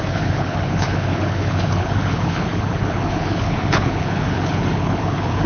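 A steady low hum over an even rushing background, with a faint click about half a second in and another around three and a half seconds in.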